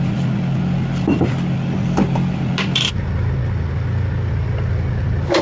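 A few scattered clinks and taps of jars and lids being handled, then near the end a short clatter of peeled garlic cloves tipped from a stainless strainer into a steel cup, with a slight metallic ring. A steady low hum underneath stops shortly before the clatter.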